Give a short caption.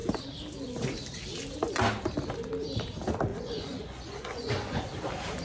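A pigeon cooing over and over, in a steady series of low, rounded calls. Scattered knocks and clicks sound alongside.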